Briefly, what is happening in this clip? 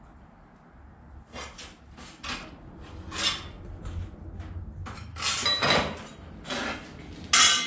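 Irregular metallic clinks and knocks as a thin, hardened 52100 steel knife blade is worked in a steel bench vise during post-quench straightening, some strikes leaving a brief high ring, over a steady low hum.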